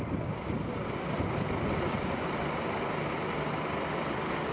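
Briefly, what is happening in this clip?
Fire engines running in the street, a steady loud rumbling noise.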